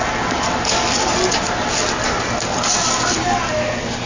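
Thin plastic bag rustling in short, irregular crackles as kittens wrestle on and against it.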